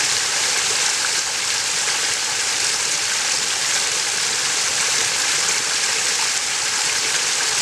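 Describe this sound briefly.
Water spilling over a boulder waterfall feature into a swimming pool: a steady, even rush of falling water.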